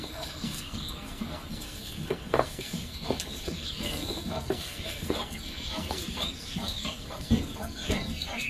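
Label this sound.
bird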